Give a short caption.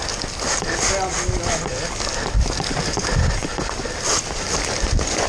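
Mountain bike descending a rough woodland dirt trail: tyres running over soil and leaves, with irregular knocks and rattles from the bike and low thumps as it hits bumps.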